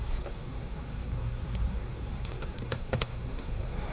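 Scattered computer keyboard keystrokes, with a quick run of several about two and a half to three seconds in, over a low steady hum.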